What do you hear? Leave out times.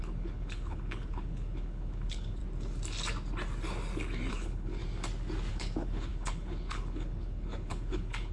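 Close-miked chewing and biting of bamboo shoot, with many small crisp clicks and a few longer tearing sounds as the fibrous layers of the shoot are pulled apart.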